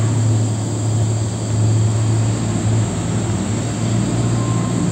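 Steady background noise: an even hiss with a constant low hum and a thin, steady high whine.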